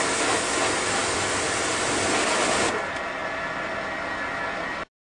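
High-pressure washer spray: a steady loud hiss that turns quieter and duller about two and a half seconds in, then cuts off abruptly near the end.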